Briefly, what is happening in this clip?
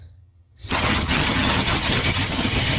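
Hands rummaging through loose Lego bricks in a clear plastic storage bin.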